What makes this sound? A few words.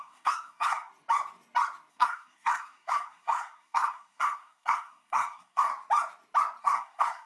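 dog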